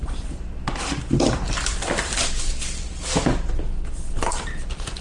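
Hands handling a cardboard trading-card box on a tabletop: scattered rustling with a few sharp knocks.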